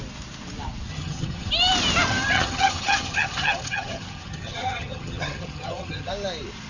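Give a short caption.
A large flock of domestic pigeons flapping as they take off from and settle on a rooftop, in irregular rough surges. Late on, a man gives a quick run of loud, arching calls to the birds.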